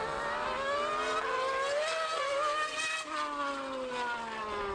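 A 2013 V8 Formula 1 car and a Yamaha R1M superbike racing past together at full throttle. Their engine pitch climbs for about three seconds, then falls away.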